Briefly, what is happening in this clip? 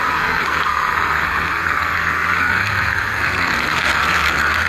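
V262 quadcopter's motors and propellers whining steadily, heard close up from the camera mounted on the craft.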